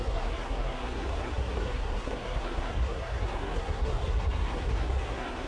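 Shallow river running over rocks: a steady rushing, with a low rumble underneath. It drops off suddenly near the end.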